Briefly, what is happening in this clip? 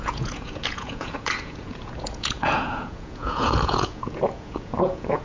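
Close-miked mouth sounds: wet chewing clicks.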